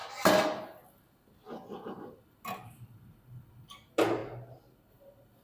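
A few short scraping and clattering bursts from a spatula working through onions frying in oil in a cooking pot, with quiet gaps between them.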